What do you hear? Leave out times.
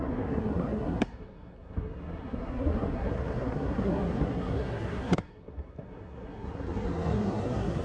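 Aerial firework shells bursting in quick succession.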